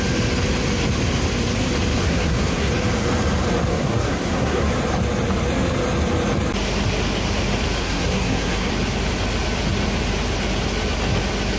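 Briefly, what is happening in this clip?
Tractor engine and PTO-driven grain auger running steadily while shelled corn is unloaded from a semi-trailer into the auger hopper, with a steady whine over the mechanical drone.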